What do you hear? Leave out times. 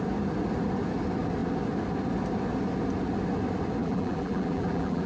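Steady cabin noise of a jet airliner in cruise, heard inside the cabin: an even, unbroken rush of engines and airflow, deepest and strongest low down, with a faint steady hum above it.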